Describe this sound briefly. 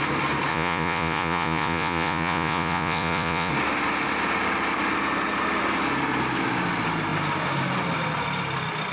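Engine of a modified tractor, with its bonnet off, idling steadily.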